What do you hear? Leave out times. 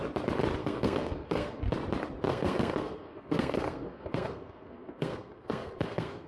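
Fireworks display: cakes and shells firing in rapid, dense volleys of bangs and crackle.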